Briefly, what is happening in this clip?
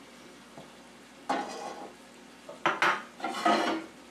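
Pans and utensils clattering and scraping on a gas stove in about six separate bursts.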